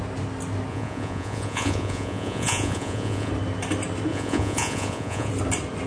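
Lemons being washed by hand in water in a stainless steel bowl: water swishing, with scattered knocks as the lemons and fingers hit the steel.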